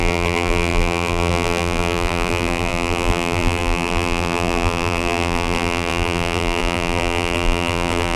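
KTM 1290 Super Adventure S's 1301 cc V-twin running steadily under way as the bike picks up speed to about 80 km/h, with wind rushing over the microphone.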